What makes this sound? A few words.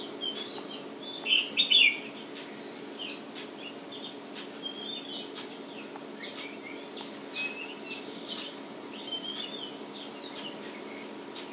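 songbird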